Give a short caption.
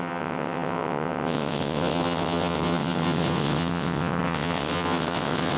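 Aircraft engine noise over a continuous rushing roar of a battle soundtrack.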